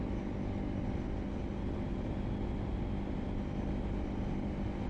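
Lifan KPM 200 motorcycle's 200 cc single-cylinder engine running steadily at cruising speed, with wind and road rush.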